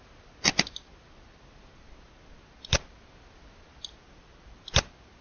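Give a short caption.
Computer mouse clicks.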